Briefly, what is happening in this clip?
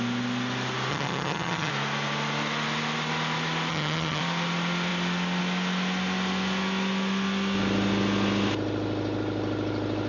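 Car engine on a chassis dynamometer, its revs climbing steadily under load in a long ramp run.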